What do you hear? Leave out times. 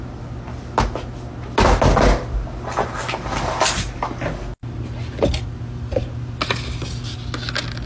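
Fidget toys being set down, picked up and shuffled by hand on a paper board over carpet: a run of irregular knocks and thumps with light handling rustle, over a faint steady low hum.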